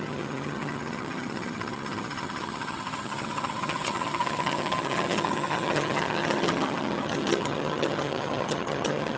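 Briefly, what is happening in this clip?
The miniature steam locomotive Papillon running past with its train of passenger cars, its running sound growing louder as it comes close.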